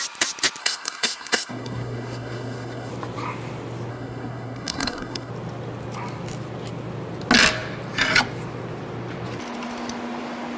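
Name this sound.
ratchet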